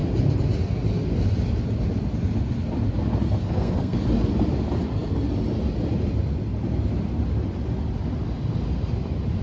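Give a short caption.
CSX mixed freight train rolling past, a steady loud rumble of the train on the rails.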